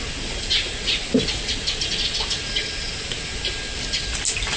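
Small birds and insects chirping and ticking sporadically in the waterside vegetation. A soft knock comes about one and a half seconds in, and a sharp, high chirp or click near the end is the loudest sound.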